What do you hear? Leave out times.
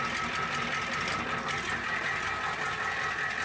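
A 7.3 L International/Navistar IDI non-turbo V8 diesel cold-starting.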